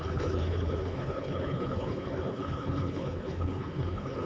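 A vehicle's engine running steadily while driving, a low even hum with road noise.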